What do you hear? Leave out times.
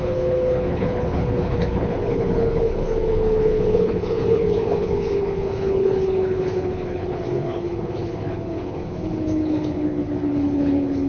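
JR West 221 series electric train slowing into a station, heard from inside a car.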